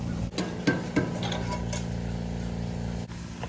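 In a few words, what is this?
gas grill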